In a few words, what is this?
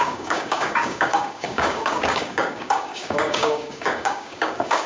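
table tennis ball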